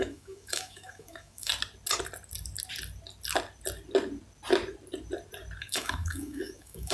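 Close-miked chewing of crunchy white calaba chalk (eko clay) with pink clay paste: irregular crisp crunches and soft, wet mouth sounds, a few crunches louder than the rest.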